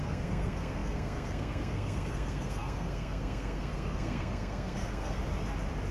Kalkan, Turkey - 915g walking around main streets
Binaural recording of walk through main streets of Kalkan.
Binaural recording made with DPA 4560 on a Tascam DR 100 MK III.